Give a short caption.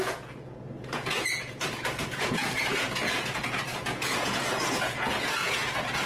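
Long inflated latex modelling balloon squeaking and rubbing as it is handled and bent into shape, in uneven spells of squeaky rubbing.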